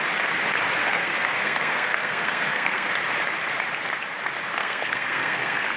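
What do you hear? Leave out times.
Large concert-hall audience applauding, a dense, steady clapping that keeps the same level.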